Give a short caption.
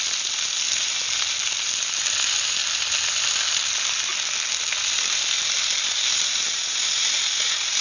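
Thin slices of jackfruit seed frying in hot mustard oil in a wok: a steady sizzle.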